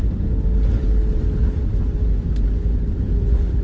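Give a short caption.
Airbus A319 cabin noise during the landing roll: a loud, steady rumble of the wheels on the runway and the engines. A faint tone slowly falls in pitch as the aircraft slows.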